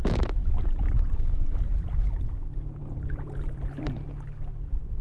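A hooked bass splashing hard at the surface beside the kayak, one sharp splash about a third of a second in, over a steady low wind rumble on the microphone. A smaller knock or splash comes near four seconds, as the fish is brought to the side.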